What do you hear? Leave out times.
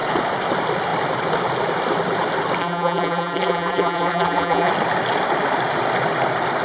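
Shallow creek water flowing steadily over and between rocks.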